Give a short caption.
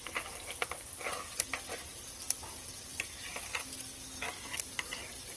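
Metal knife, spoon and scissors clicking and scraping against a ceramic plate as fried tofu-and-soy 'meat' is cut up, in short sharp clinks scattered throughout.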